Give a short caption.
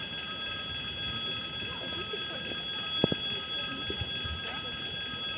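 Railway crossing warning bell ringing without a break, the signal that a train is approaching.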